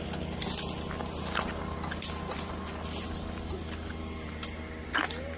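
A handful of sharp cracks and knocks, about six, the loudest a little past one and a half seconds in, as branches and twigs are snapped and struck with a hooked pole up in a tree. A steady low motor hum runs underneath.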